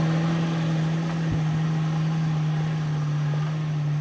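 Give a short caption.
Off-road 4x4 SUV engine pulling uphill on a dirt track.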